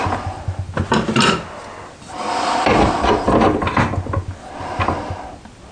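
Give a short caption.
Scraping and rubbing on a pen blank in irregular strokes.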